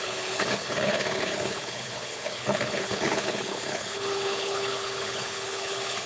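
Electric hand mixer running at speed, its steel beaters churning thick, half-frozen custard ice cream in a glass bowl to beat it smooth. The motor winds down with a falling pitch near the end as it is switched off.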